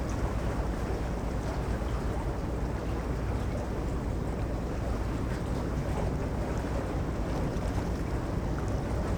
Wilhelm-Spiritus-Ufer, Bonn, Deutschland - Modern shipping Rhine
This recording was made on a rowing pier in the Rhine River in Bonn, Germany. A modern cargo ship with its turbine engine passes by.